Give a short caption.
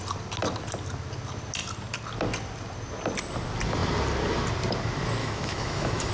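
Close-miked sounds of eating by hand: chewing and lip smacks in irregular sharp clicks.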